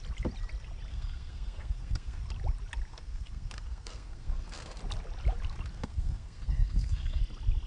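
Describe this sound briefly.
Canoe paddles dipping and splashing in the water in irregular strokes, over a steady low rumble of wind on the microphone.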